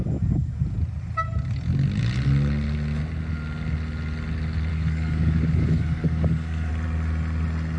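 An engine starts up: its note rises over about a second and then runs steadily, with a hiss above it. A very brief toot comes just before it.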